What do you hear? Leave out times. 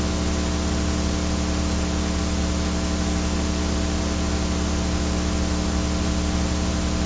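Steady electrical mains hum with a layer of hiss, unchanging throughout, with no other sound standing out.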